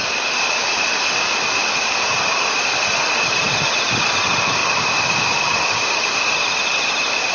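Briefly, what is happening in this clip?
Steady high-pitched chorus of singing insects, such as crickets, with two continuous tones.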